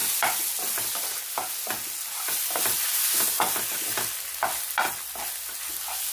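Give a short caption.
Eggs sizzling in hot coconut oil in a nonstick pan while a wooden spatula scrapes and taps against the pan, breaking them into large scrambled pieces.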